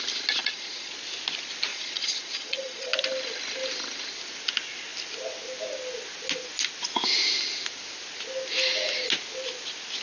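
Small sharp clicks and taps of plastic and metal, with soft rustles, as wiring is pushed into place inside an opened electric drill's trigger-switch housing. The sharpest clicks come as a few single snaps in the second half.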